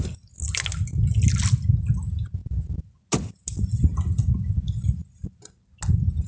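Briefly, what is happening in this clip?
Wet handling of a fishing net as fish are worked out of the mesh: squishing, dripping and rustling.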